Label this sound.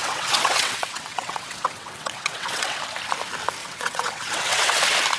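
waves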